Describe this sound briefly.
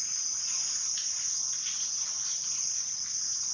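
Steady, high-pitched chorus of insects shrilling without pause.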